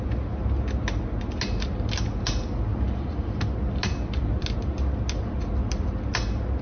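Scattered light clicks and taps, irregular, about one or two a second, over a steady low rumble.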